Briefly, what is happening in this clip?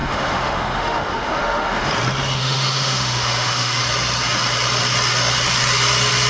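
Toyota 2KD-FTV 2.5-litre four-cylinder turbo-diesel driving at highway speed.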